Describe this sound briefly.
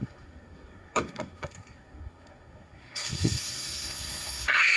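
Aerosol can of silly string spraying.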